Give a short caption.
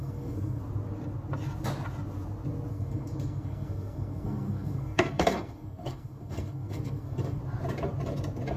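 Spatula scraping and knocking against a frying pan as food is scraped out onto a plate.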